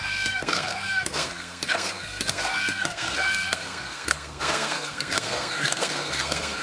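Hand-held immersion blender running in a pot of sauce, its motor whining steadily as the blade churns the liquid, the pitch dipping and recovering several times as it loads up on chunks of vegetable.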